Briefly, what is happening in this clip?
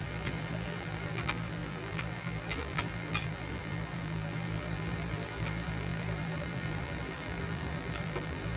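A steady engine hum, as of an engine idling, with scattered sharp metallic clicks and clinks of steel tire irons against the wheel rim as the bead of a large backhoe tire is pried off by hand.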